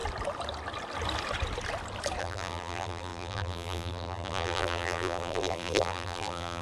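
River water flowing and rippling, with a steady low rumble underneath. Faint scattered clicks and rustles come from hands handling the lure, line and spinning reel.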